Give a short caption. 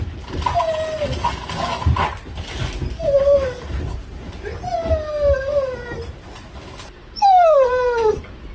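A dog whining.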